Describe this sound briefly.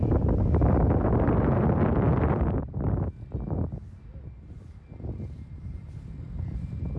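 A vehicle horn sounds on a busy city street: a short toot.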